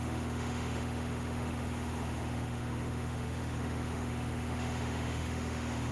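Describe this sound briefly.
Superior XP-360 four-cylinder aircraft engine and propeller of an RV-7A droning steadily in flight, heard inside the cockpit. The pitch and loudness hold even throughout.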